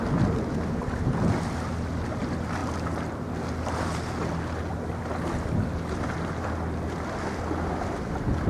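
Wind gusting on the microphone over the wash of sea waves, with a steady low drone from the passing bulk carrier's engine.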